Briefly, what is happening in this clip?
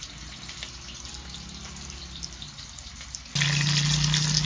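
Pieces of dough deep-frying in oil in a wide metal pan, sizzling and crackling steadily.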